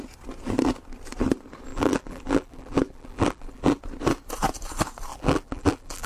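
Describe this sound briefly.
Thin ice and frozen foam ice crunching and crackling as it is bitten, broken and chewed: a dense run of sharp cracks.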